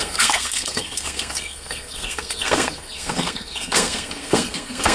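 Chickens clucking now and then: a few short calls, each falling in pitch, with faint clicks in between.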